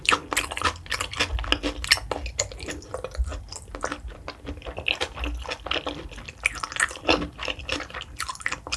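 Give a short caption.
Close-miked chewing of raw salmon sashimi coated in a creamy white sauce: a steady stream of irregular wet, sticky mouth clicks and smacks.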